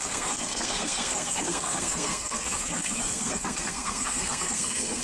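Two Georgian shepherd dogs (nagazi) digging and scuffling at play in dirt and grass: faint, irregular rustling and scraping.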